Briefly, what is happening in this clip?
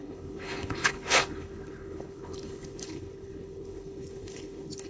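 A hand scooping and squeezing a moist mixture of cooked green gram (mung beans) in a steel pan, making soft squishing and crunching sounds.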